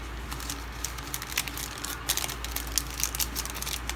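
Clear plastic stamp packaging crinkling and crackling in a series of small, sharp clicks as it is handled and set down, over a steady low hum.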